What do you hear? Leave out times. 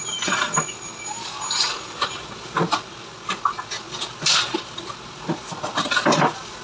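Thin PVC wall panel being handled and pressed into place by hand: scattered light knocks, taps and plastic rattles.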